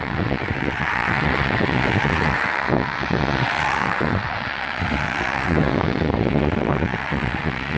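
A line of cars driving past one after another, their engines and tyres on asphalt making a continuous rumble, with wind buffeting the microphone.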